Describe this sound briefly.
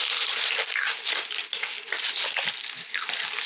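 Close-miked mouth sounds of a person biting and chewing a soft glazed Krispy Kreme donut dipped in Nutella and yogurt: many quick wet, sticky smacks and clicks, with busier bursts of chewing after each bite.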